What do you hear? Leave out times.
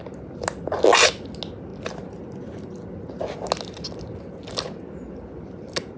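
Blue jiggly slime being pressed, poked and squeezed by hand, giving irregular sticky clicks and pops.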